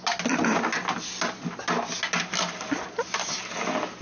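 A pug nosing about inside a clear plastic jar of cheese balls: irregular sharp clicks and rattles of the plastic jar and the cheese balls inside it.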